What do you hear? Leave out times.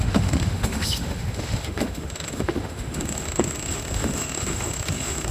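Wind buffeting the microphone and water noise as a 34-foot sailboat sails in a gusty breeze, with scattered clicks from the boat.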